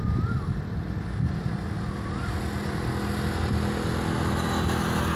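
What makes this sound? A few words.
engine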